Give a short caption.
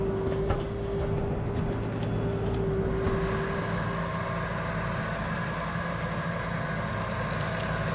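Valtra tractor's diesel engine running steadily as it pulls a forest mounder through the ground.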